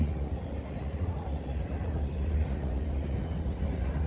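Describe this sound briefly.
Empty double-stack intermodal well cars of a freight train rolling past at close range: a steady rumble of steel wheels on rail, with short high-pitched wheel squeals now and then.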